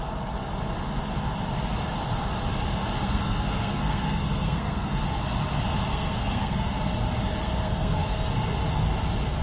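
Jet engines of a twin-engine widebody airliner at takeoff thrust, a loud steady jet noise through the takeoff roll and lift-off, mixed with the engines of a business jet taxiing close by.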